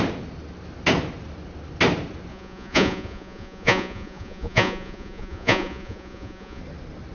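Pile-driving hammer striking seven times at an even beat, a little under a second apart, each a sharp clank with a short ringing tail, over a steady low rumble.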